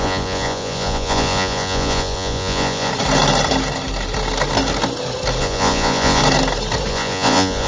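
Husqvarna Automower 315X robotic lawn mower running, its blades cutting long grass with a distinct, steady cutting sound that swells and dips a little.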